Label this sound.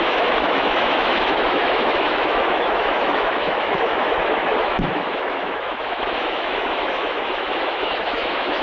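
river water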